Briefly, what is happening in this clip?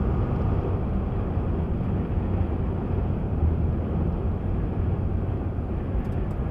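Steady drone inside a truck cab at highway speed: engine and tyre noise with wind on the body, heard through the windshield-mounted dashcam.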